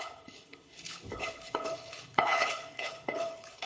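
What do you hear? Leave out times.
Wooden spatula knocking and scraping against a steel kadai and a frying pan as toasted melon seeds are scraped into the kadai.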